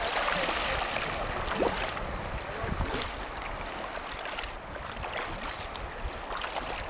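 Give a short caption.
Choppy water slapping and splashing against a sea kayak's bow as it moves along, in short irregular splashes.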